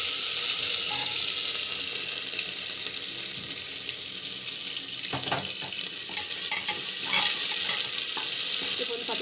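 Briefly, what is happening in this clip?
Ginger-garlic paste and cumin seeds sizzling in hot oil in a pressure cooker, stirred with a spoon that clicks against the pot now and then.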